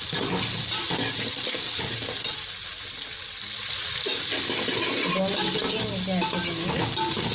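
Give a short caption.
Garlic, ginger and whole spices sizzling in hot oil in a steel pot while a metal ladle stirs and scrapes through them.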